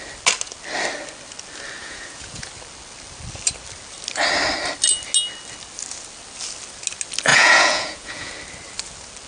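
Steel shovel digging into hard, dry soil: a few scraping strokes of the blade, the loudest near the end, with sharp clicks and a brief metallic clink in the middle as the blade strikes stones.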